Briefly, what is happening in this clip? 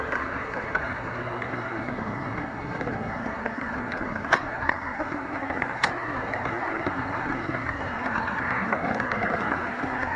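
HO-scale Santa Fe model train running along its track, heard from a camera riding on it: a steady rumble of motor and wheels, with a stretch of rapid clicking over the rails and later two single sharp clicks.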